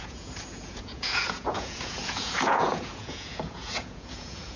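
A page of a hardcover picture book being turned by hand, paper rubbing and rustling, loudest about two and a half seconds in.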